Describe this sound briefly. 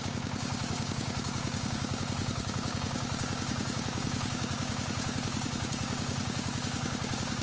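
Engine of a portable circular sawmill running steadily and unloaded, spinning the saw blade with no timber in the cut.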